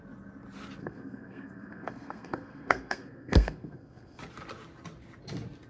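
Plastic fan parts being handled: scattered light clicks and knocks as a plastic blade is worked out of a box fan and onto a fan motor's shaft, with a few sharper clicks and one heavier thump about three seconds in.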